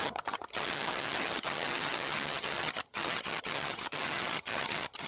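Loud, even static-like hiss that cuts out abruptly many times for a split second.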